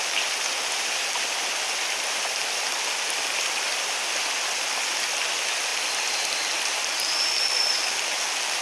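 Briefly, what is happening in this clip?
Steady light rain falling, with scattered drops ticking sharply now and then.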